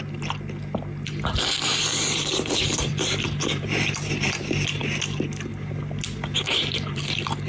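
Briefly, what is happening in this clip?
Close-up eating of a spicy braised goat head by hand: wet biting, tearing and chewing of the meat and skin.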